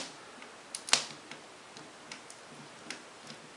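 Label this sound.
screwdriver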